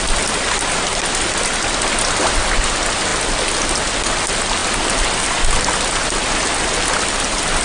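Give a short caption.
Steady rain falling on still water, with the patter of many individual drops striking the surface.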